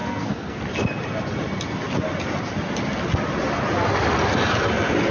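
Street traffic noise with a motor scooter close by, growing louder over the last couple of seconds, broken by a few sharp clicks.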